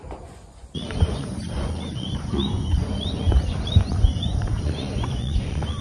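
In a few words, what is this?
bird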